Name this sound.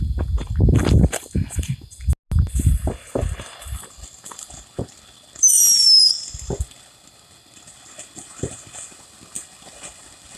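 fireworks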